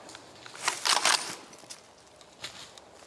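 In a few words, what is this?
shotgun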